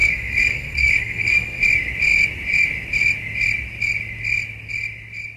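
Crickets chirping in a steady high trill that pulses about twice a second and fades out near the end: the stock 'crickets' effect, the comic cue for a joke that falls flat.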